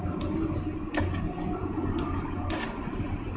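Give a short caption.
Computer mouse clicking: about six short, sharp clicks at irregular intervals, over a faint low hum.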